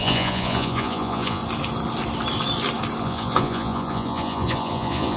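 Bamboo-shoot curry simmering and bubbling in a pan while a wooden spatula stirs it, with scattered soft ticks and a couple of sharper knocks, one about three and a half seconds in.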